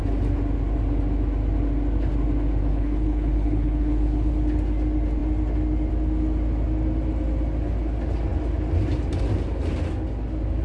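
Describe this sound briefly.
SOR city bus running, heard from inside the passenger cabin.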